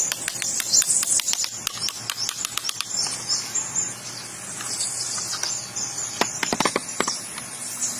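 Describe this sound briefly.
Insects chirring steadily in a high band.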